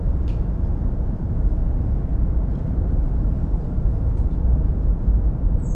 Berlin Bürknerstr., backyard window - unidentified hum and noise
a strange unidentified noise and deep hum heard on an early monday morning. it may be caused by works at the nearby Landwehrkanal, where sort of renovation is going on.
(Sony PCM D50, DIY Primo EM172)